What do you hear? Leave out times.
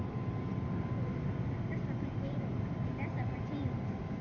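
Steady grocery-store background noise: a constant low hum with faint steady tones over it, and voices in the background.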